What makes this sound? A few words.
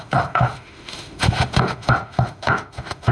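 mortar and pestle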